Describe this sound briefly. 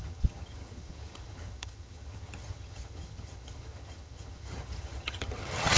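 Small paintbrush stroking paint onto laser-cut wooden pieces: soft scratchy strokes with a few light taps.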